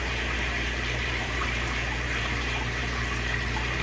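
Steady rush of running water as a Python gravel vacuum, driven by the running sink tap, draws water out of an aquarium, with a low steady hum underneath.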